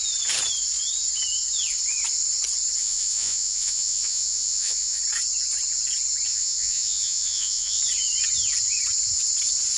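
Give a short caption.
Steady high-pitched chorus of tropical forest insects, a dense unbroken buzz, with short falling chirps now and then.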